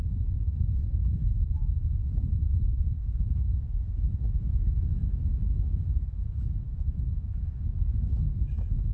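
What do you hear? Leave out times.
A few light metallic clicks of flight-harness fittings being handled.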